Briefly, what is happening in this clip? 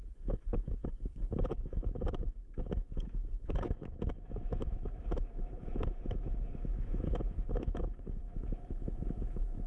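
E-bike rolling over a rough, rocky dirt track, heard through the camera microphone: wind on the microphone and a heavy rumble, with constant irregular knocks and rattles as the bike jolts over stones.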